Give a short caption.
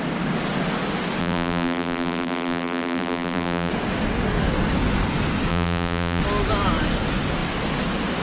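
Steady rushing of white water in the creek below the bridge.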